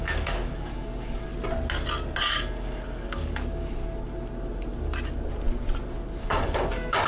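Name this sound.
frying pan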